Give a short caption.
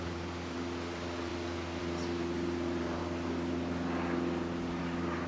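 Steady engine hum of a running vehicle: a low, even drone whose pitch does not change.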